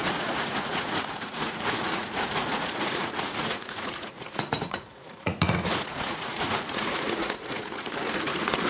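Stir-fry sizzling and crackling in a hot pot, with dry pancit canton noodles rustling as they are tossed with tongs into the meat and vegetables. The sound drops away briefly about halfway through, then resumes.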